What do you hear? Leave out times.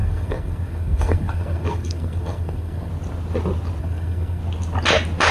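Hands tearing soft flatbread and picking at chicken shawarma on a plate: faint scattered crackles and rustles.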